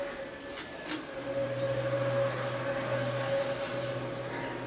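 Crisp snaps of green vegetable stalks being cut on a boti's curved iron blade, two of them about a second in. A steady low hum runs underneath, dropping out briefly near the start.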